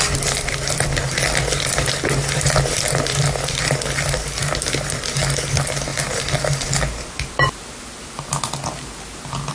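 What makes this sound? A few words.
whisk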